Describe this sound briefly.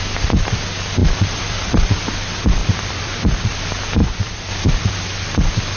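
A dog's heartbeat.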